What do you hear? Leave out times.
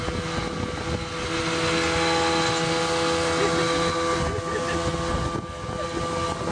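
Outboard motor of a boat running steadily at towing speed, with wind buffeting the microphone and water rushing in the wake.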